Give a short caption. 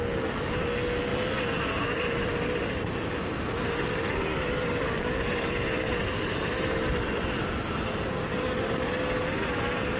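1/24-scale RC crawler's electric motor and gears whining steadily, the pitch wavering up and down as the throttle changes, over a bed of tyre and ground noise.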